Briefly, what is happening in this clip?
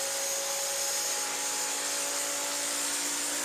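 Audi R8 V10 engine through a stainless-steel Supersprint exhaust, pulling under load on a chassis dynamometer.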